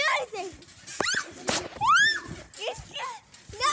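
Children squealing and shouting in rough play, with a few sharp thumps in between.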